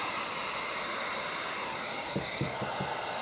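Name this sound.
heat gun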